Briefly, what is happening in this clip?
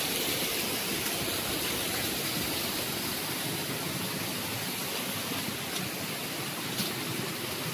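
Shallow rocky stream running over boulders.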